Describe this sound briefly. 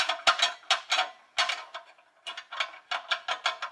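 Needle-nose pliers working a bent steel wire rod into the holes of a pressed-steel Tonka truck chassis: scattered light metal clicks and scrapes.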